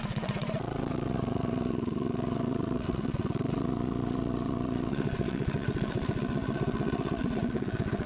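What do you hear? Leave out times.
Minibike cruiser's small gas engine running while the bike is ridden.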